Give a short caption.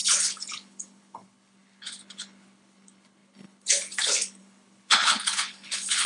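Soy sauce pouring out of a bottle into a blender jar in irregular glugging spurts.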